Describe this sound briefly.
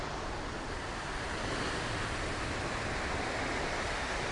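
Recorded ocean waves washing in and easing back in slow swells.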